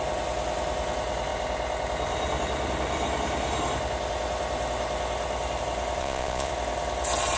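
Small bench belt sander running while a 1095/15N20 Damascus steel blade blank is pressed against the belt to profile it: a steady motor-and-belt drone with a grinding rasp. Near the end it turns louder and hissier.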